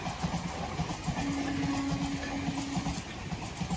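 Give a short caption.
An Indian Railways WAP-4 electric locomotive and its express passenger coaches passing at speed, the wheels clattering over the rails.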